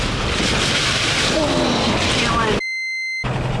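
A wave breaking over a small inflatable boat: a loud rush of water and spray, strongest about a second in, over a low rumble of wind on the microphone, with a voice exclaiming through it. Near the end the sound cuts out briefly to a short steady tone.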